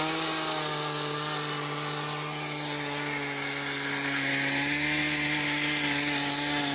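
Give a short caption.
Single-cylinder glow-fuel model airplane engine running on the ground.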